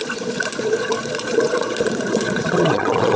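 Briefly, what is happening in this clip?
Scuba diver breathing underwater: bubbling bursts from the regulator's exhaust, one per exhalation.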